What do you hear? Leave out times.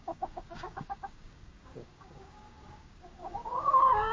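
Chickens clucking.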